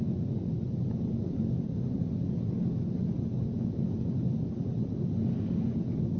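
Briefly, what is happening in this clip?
Steady low rumbling drone of aircraft engine noise, with no distinct pitch and no change in level.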